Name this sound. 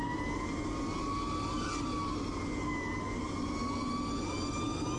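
fire truck siren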